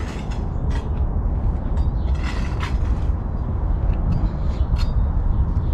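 Wind on the microphone, a steady low rumble, with a few short scraping rustles.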